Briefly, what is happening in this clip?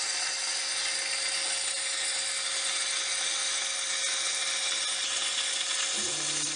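Razorcut 45CNC plasma cutter on a CNC plasma table cutting steel plate.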